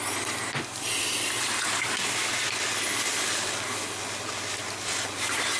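Small handling noises as a painted miniature and paint brush are handled and set down on a tabletop: a sharp click about half a second in, then rustling and a few light taps.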